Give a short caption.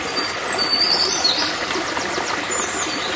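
Steady rushing of running water, as from a forest stream.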